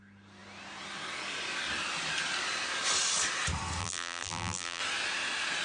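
Miele C3 Complete canister vacuum cleaner switching on with its soft-start motor, the suction rush swelling gradually over about two seconds and then running steadily. A few knocks and low thumps come about halfway through, and it is called really powerful.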